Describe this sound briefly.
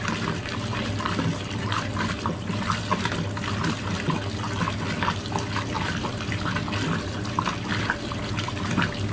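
Brastemp Luxo Linea Venezia 4 kg washing machine with water running and splashing in its tub over a steady low hum.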